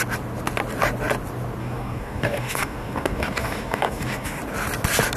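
Handling noise from the camera being set up: scattered taps, clicks and light rustling close to the microphone, over a low steady hum.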